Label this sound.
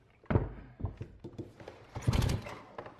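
chainsaw starter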